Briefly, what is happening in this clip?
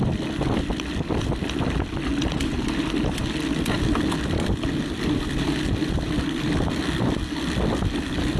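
Mountain bike ridden fast over a dirt trail: a steady low rumble of wind on the microphone and knobby tyres on the ground, with frequent clicks and rattles as the bike jolts over bumps and roots.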